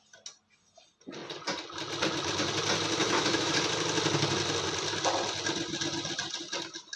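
Straight-stitch sewing machine running for about five seconds as it sews a dart into blouse fabric. It starts about a second in, runs steadily, and stops near the end, followed by a light click.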